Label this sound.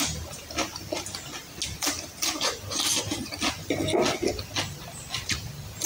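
mouth sounds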